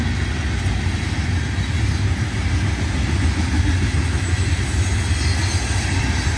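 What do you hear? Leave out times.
Florida East Coast Railway freight train rolling past close by: a steady, loud rumble of steel wheels on the rails.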